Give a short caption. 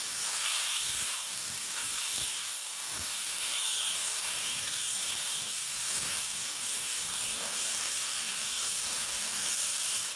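Trigger steam gun of an LPG-fired 12-bar steam car washer blowing steam onto car bodywork: a loud, steady hiss, set to a middle wet-dry mix.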